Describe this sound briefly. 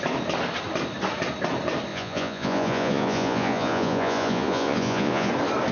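Large vintage horizontal stationary gas engines running, with a fast, even clatter of knocks and exhaust beats.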